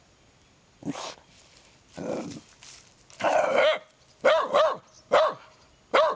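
Small terrier barking at an echidna it has cornered: a few scattered sounds in the first half, then a run of short, sharp barks, about two a second, from about halfway through.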